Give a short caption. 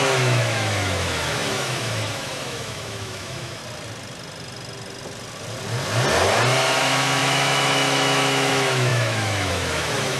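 2022 Haval F7x's 2.0-litre turbocharged four-cylinder petrol engine idling.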